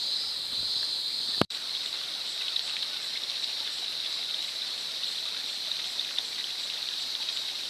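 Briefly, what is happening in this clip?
Shallow forest stream trickling, a steady hiss of running water.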